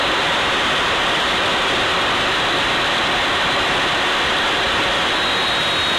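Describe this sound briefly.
Jet engine running steadily at full power on a thrust test, dry (without afterburner).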